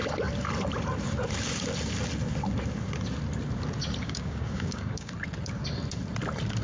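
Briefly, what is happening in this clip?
Labrador puppies moving through tall grass and reeds at the water's edge: rustling stems, scattered small clicks and crackles, and light sloshing of water.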